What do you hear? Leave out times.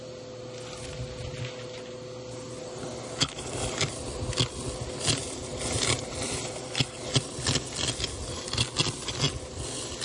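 Vacuum cleaner running with its hose sucking up dry red lentils and coins from a plastic tub: a steady motor hum with a constant rattle and sharp clicking of lentils and coins striking the nozzle, hose and tub.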